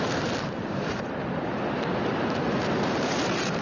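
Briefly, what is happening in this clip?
Implosion of a football stadium's stands played backwards: a loud, steady rumble of collapsing concrete and dust.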